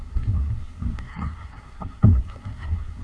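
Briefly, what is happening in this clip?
Water sloshing against a kayak hull with scattered knocks.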